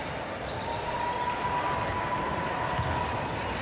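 Basketball bouncing on a gym floor amid the noise of a crowd in an echoing hall, with a sharp knock about three seconds in and a faint steady tone from about a second in.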